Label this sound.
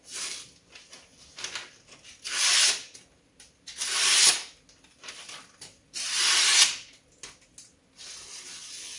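knife sharpening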